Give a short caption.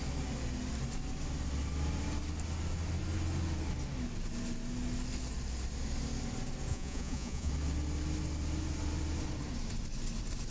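Scania K114 coach's 11-litre six-cylinder diesel engine, heard from inside the bus while under way, its pitch rising and falling several times as it pulls through the gears.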